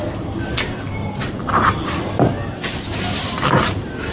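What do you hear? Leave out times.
Kitchen knife chopping pineapple on a plastic cutting board.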